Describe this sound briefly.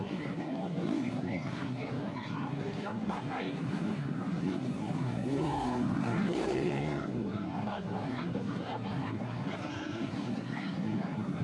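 Racing motorcycle engines revving up and down as the bikes pass on a dirt motocross track, the pitch rising and falling over and over.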